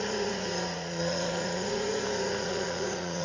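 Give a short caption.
Cat D6R XL crawler bulldozer's diesel engine running at high revs while the blade pushes earth and brush.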